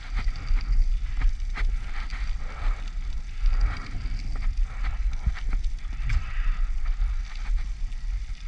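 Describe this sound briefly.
Riding a bicycle on a wet, cracked road: wind rumbling on the helmet-mounted action camera's microphone over steady tyre noise, with scattered clicks and rattles from the bike as it goes over the rough pavement.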